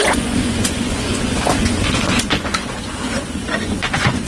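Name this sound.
water, cleaver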